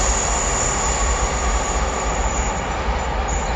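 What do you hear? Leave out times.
České dráhy double-deck electric passenger train passing and moving away.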